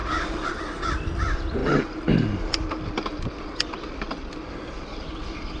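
A bird calling in a quick run of repeated notes over the first two seconds or so, over a steady low rumble of wind and road noise from the moving bicycle. A few sharp clicks come a little after the middle.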